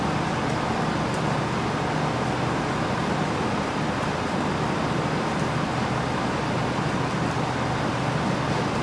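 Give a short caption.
A vehicle engine idling steadily under a constant hiss of noise.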